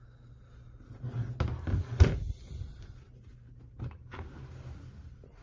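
Plastic case of a screwdriver bit kit being handled, set down and opened: a cluster of knocks and rattles about one and a half seconds in, the loudest a sharp knock, then one more knock about three and a half seconds in, over a low steady hum.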